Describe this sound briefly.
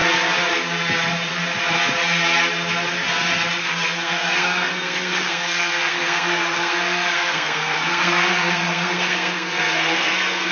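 Quadcopter's electric motors and propellers spinning at idle.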